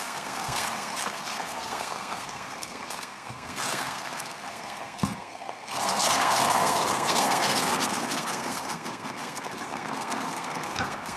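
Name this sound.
caramel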